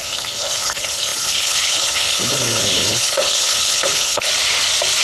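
Butter melting and sizzling in hot refined oil in a steel wok, stirred with a metal ladle. A steady frying hiss starts suddenly at the outset, with a few sharp clinks of the ladle against the pan.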